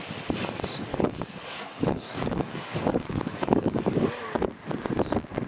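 Wind buffeting the microphone in uneven gusts, with irregular low rumbles and knocks.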